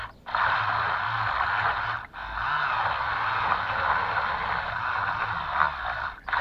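Toy RC boat's twin 130-size electric motor drive running, a steady hiss of motors and propeller wash. It cuts out briefly three times and stops near the end.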